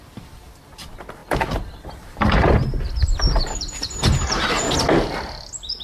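Glass-panelled studio door being worked open, with rattling, scraping and a sharp knock about four and a half seconds in. Small birds chirp and give a quick trill in the background near the end.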